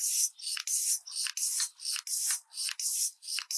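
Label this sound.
air pump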